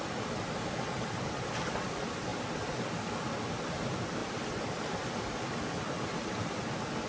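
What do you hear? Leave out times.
Steady rushing of a small cascade and rocky forest stream, with a few faint brief clicks.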